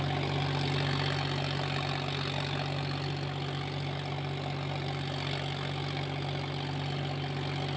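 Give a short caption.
Kartar 50 hp tractor's diesel engine running steadily under load, driving an 8-foot rotavator through the soil.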